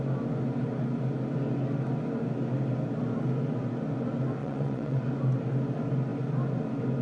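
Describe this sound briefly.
A steady machine hum with several fixed tones, with a few faint plastic clicks from a toy car and its launcher being handled.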